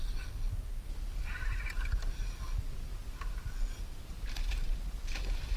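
Wind and water rumble against a kayak-mounted camera. There are two short high whines in the first half. From about four and a half seconds in, a hooked mahi-mahi splashes and thrashes at the surface.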